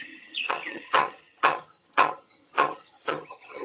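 Stone pestle turning in a traditional stone grinding mortar, grinding moong dal batter with a regular knock-and-scrape about twice a second. A bird chirps briefly near the start.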